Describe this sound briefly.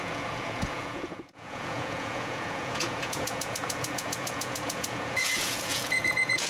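Tomato and shrimp sauce sizzling in oil in a stainless frying pan on a gas stove, with spaghetti tossed in it using a wooden spatula.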